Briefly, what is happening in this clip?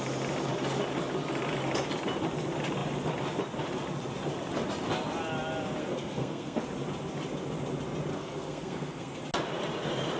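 A vintage tram running along its street track, heard from on board: a steady rumble of wheels on the rails with a few brief sharper clatters.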